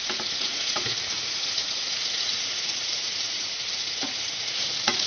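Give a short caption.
Scallops searing in butter in a frying pan, a steady sizzle.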